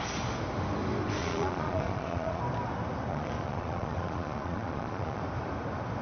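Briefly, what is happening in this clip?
Steady city street traffic noise, with faint voices coming and going and a few sharp clicks.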